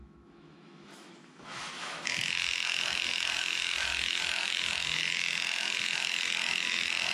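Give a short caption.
Electric dog-grooming clippers running with a steady high buzz as they shave through a dog's matted coat.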